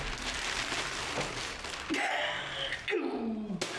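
Newspaper pages rustling as they are handled. About halfway through, a man makes short wordless vocal sounds, ending with a falling 'hmm'-like sound.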